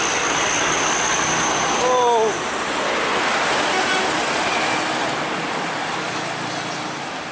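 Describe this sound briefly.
Busy road traffic close by.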